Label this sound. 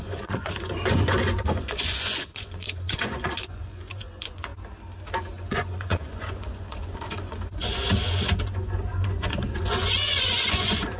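electrical box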